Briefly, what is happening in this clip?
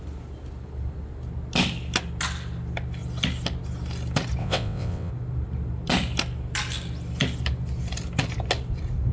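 Storm PC1 airsoft sniper rifle with a suppressor firing repeatedly: a run of quiet, sharp snaps.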